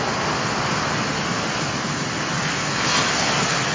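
Steady outdoor background hiss, with a brief brighter swell about three seconds in.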